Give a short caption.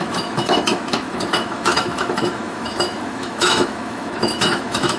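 Kitchen utensils and dishes clinking together.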